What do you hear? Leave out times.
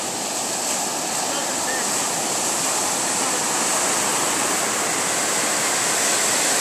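Ocean surf breaking and washing over the shallows.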